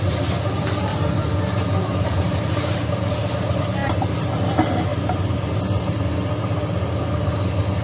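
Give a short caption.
A steady low machine hum.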